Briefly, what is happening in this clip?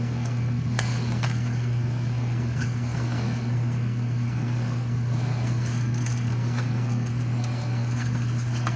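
Scissors snipping through paper in scattered short cuts, faint beneath a steady low hum.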